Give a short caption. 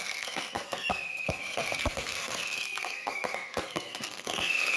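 Fireworks going off in a fast barrage of pops, bangs and crackling.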